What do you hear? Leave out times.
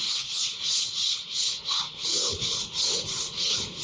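Whiteboard eraser rubbed back and forth across a whiteboard, wiping off marker writing.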